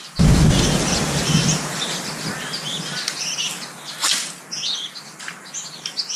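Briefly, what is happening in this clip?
Many small birds chirping and calling in the riverside trees. Three spells of rushing noise come and go.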